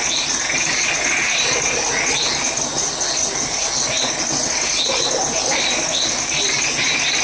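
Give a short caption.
Night chorus of crickets trilling steadily and high, with tree frogs calling over it in clusters of short repeated notes.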